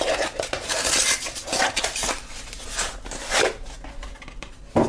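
Cardboard battery box being opened by hand: flaps rustling and scraping as a 12 V battery and its packing insert are slid out, with a couple of sharper knocks in the second half.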